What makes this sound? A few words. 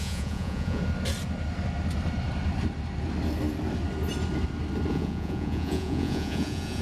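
freight train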